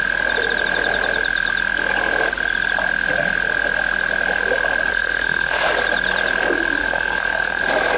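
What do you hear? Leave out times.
Frog chorus at a night waterhole: a steady, unbroken trilling drone.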